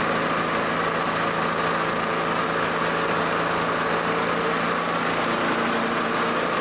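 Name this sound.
lawn mower engine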